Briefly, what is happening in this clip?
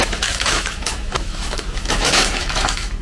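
A paper shopping bag rustles as glossy packets are tipped out of it, crinkling and slapping down onto a wooden table in a quick, irregular run of crackles and taps over a low rumble.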